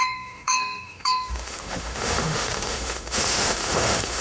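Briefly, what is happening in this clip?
Small metal livestock bells clinking irregularly on a grazing goat herd.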